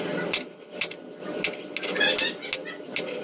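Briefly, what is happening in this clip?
Kitchen knife chopping on a wooden cutting board.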